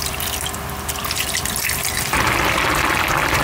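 Water pouring in a thin stream from a plastic pitcher into a glass pot of stew ingredients. About two seconds in, the sound changes abruptly to the denser, slightly louder bubbling of the stew simmering.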